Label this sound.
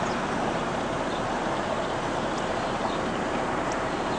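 train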